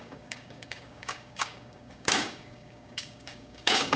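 Sharp clicks and snaps from an airsoft pistol being handled and fired. The two loudest pops come about halfway through and near the end, as the pistol is grabbed in a disarm.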